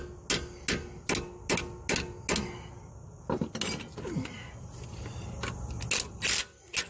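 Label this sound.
hammer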